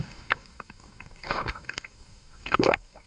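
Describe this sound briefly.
Underwater sound picked up through a diving camera's housing.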